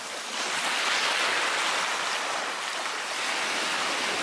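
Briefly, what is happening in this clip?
Small ocean waves washing up and running back in the shallows.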